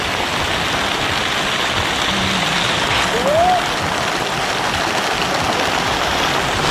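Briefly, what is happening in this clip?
Steady rain falling on a river's surface, an even hiss.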